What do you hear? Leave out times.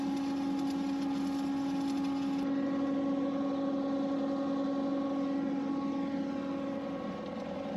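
An engine running steadily at one speed, a constant hum with no revving.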